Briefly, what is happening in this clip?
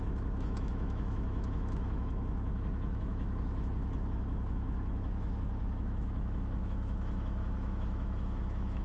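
Kenworth T800 dump truck's diesel engine idling steadily, with a few faint clicks from the trailer hose and plug connections being handled.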